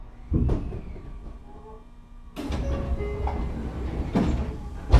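Inside a Tokyu 9000 series electric train standing at a station: a door closing with a thump about half a second in. About halfway through there is a sudden rush of noise, and two more loud thumps come near the end, the last the loudest.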